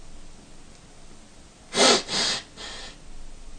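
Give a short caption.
A man's stifled, near-silent laughter: quiet breathy huffs and snorts through the nose and hand.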